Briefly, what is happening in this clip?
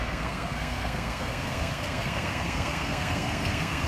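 Duewag B80D tram running along its track with a steady low rumble, mixed with passing road traffic.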